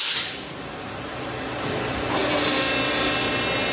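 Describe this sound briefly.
Compressed-air blow-off inside a CNC lathe.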